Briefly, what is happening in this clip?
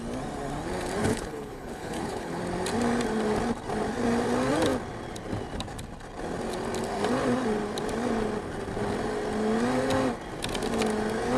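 Arrma Mojave 6S RC truck's brushless motor whining as it drives.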